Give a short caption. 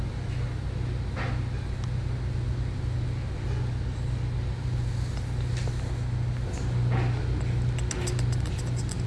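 Steady low-pitched hum with a few faint brief clicks.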